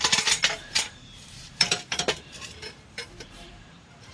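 Metal exhaust pipe clanking and knocking as it is held up and twisted into position under a car, with a cluster of clanks near the start and another about two seconds in, then a few lighter ticks.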